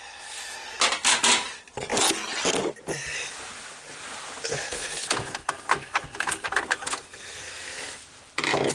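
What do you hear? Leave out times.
Irregular clicks, knocks and rubbing of hands and a screwdriver working inside a desktop computer case, as the CPU cooler's four screws are loosened and the fan-and-heatsink assembly is lifted out.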